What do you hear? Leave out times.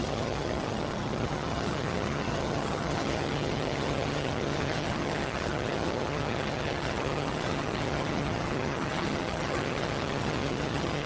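RS-25 liquid-hydrogen/liquid-oxygen rocket engine in a hot-fire test, giving a steady, even rush of noise with no breaks or changes.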